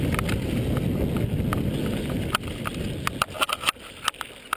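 Mountain bike riding down a gravel forest track: wind rushing over the microphone and tyre rumble, with scattered sharp clicks and rattles from the bike over the stones. The rush eases after about two and a half seconds, leaving the rattles more distinct, and everything cuts off just before the end.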